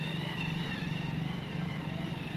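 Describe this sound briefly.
Small commuter motorcycle engine running at low speed, its pitch rising and falling with the throttle as it turns slowly through a figure-eight.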